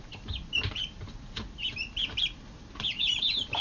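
Young chickens peeping: scattered short chirps, then a quick run of rapid peeps near the end, with a few light taps among them.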